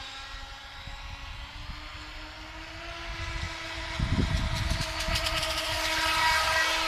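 Electric motor of a homemade RC trimaran boat running on a 4S LiPo, a steady whine that rises a little in pitch and grows louder and brighter over the last few seconds as the boat comes closer. A brief low rumble comes about four seconds in.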